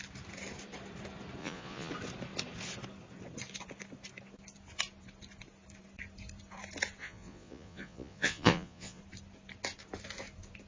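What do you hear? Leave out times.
A person chewing and biting into cream-filled puff pastry close to a clip-on microphone: wet mouth sounds with scattered sharp smacks and clicks.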